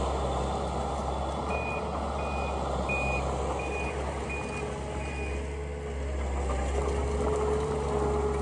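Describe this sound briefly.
Takeuchi TL140 compact track loader's diesel engine running hard with a whine that rises and falls as it works the bucket, and its back-up alarm beeping in several spells of steady beeps as it reverses.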